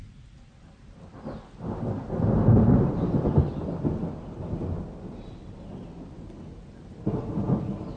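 A low, noisy rumble that swells about one and a half seconds in, peaks a second later and fades, then comes back more weakly near the end.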